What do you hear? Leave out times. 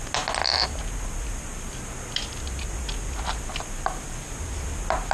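Small plastic clicks and rattles of Lego pieces being handled and set down.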